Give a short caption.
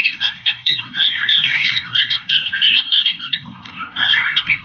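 Young grey cockatiel, about three months old, chattering in a fast run of short chirps and whistled notes: an early attempt at learning to whistle.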